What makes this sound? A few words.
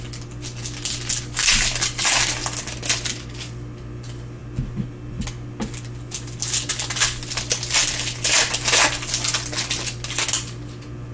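plastic wrapper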